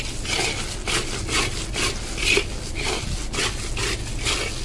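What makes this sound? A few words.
spatula scraping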